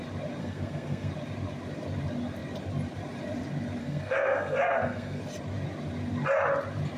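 A dog barking: four short barks in two pairs, about two seconds apart, over a steady low hum.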